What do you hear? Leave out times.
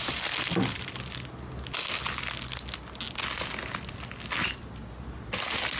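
Hands squeezing and pressing slime loaded with foam beads, making irregular crackling, crinkly squishes.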